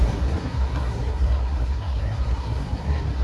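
Indian Railways express sleeper coach heard from inside while the train runs: a loud, steady low rumble with a rushing noise of the moving train.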